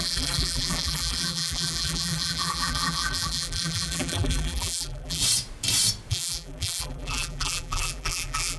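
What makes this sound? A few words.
scrubbing brush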